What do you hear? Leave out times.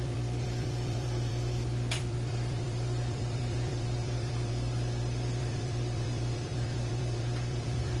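Steady low mechanical hum with a light hiss, like a small motor or pump running.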